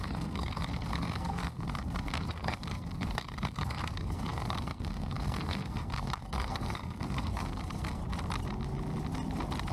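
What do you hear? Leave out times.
Car interior and road noise while driving: a steady rush of engine, tyre and wind noise.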